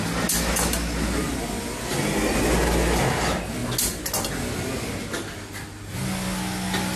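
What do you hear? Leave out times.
Industrial sewing machines running in a workshop.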